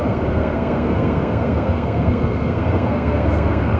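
Steady road and wind noise inside a moving car's cabin at highway speed, an even rumble with no breaks.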